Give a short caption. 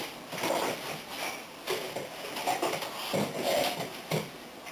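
Hail pellets from a thunderstorm striking hard roofs and sills nearby.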